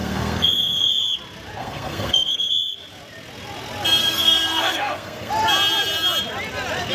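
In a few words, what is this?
vehicle horn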